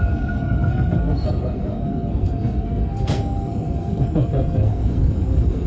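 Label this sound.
subway train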